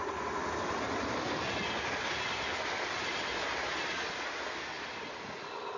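DB Intercity 2 double-deck electric passenger train passing at speed: wheel-and-rail noise that swells as it comes close, stays loud while the coaches run by, and dies away near the end.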